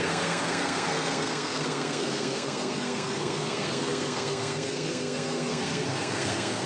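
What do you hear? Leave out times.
A pack of dirt-track race cars' engines running hard together through a turn, a loud, steady mix of several engines.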